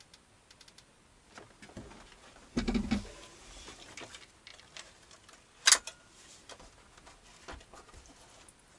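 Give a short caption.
Scattered clicks and knocks of a gun and gear being handled.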